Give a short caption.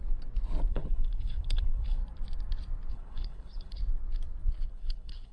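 Light clicks and clinks of hardware being handled as a black reservoir clamp is fitted around the reservoir of a Fox 2.0 truck shock, over a steady low rumble.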